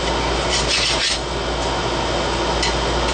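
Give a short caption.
Small hand file rasping in short strokes across the cut end of a 5-start lead screw, deburring its thread grooves.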